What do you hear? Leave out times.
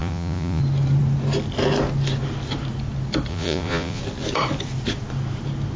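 A narrow steel bevel-edged chisel scraping and clicking in an oak mortise as chips are levered out.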